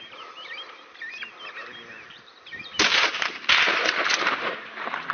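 Two loud rifle shots at a running tur, one about three seconds in and another under a second later, each followed by a ringing echo.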